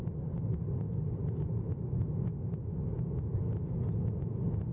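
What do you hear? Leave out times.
Steady low roar inside the cabin of a Boeing 737-900ER on descent, from its CFM56-7B engines and the airflow past the fuselage and extended flaps.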